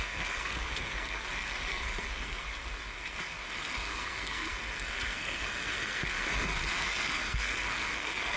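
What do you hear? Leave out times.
Gallatin River whitewater rapids rushing around an inflatable raft.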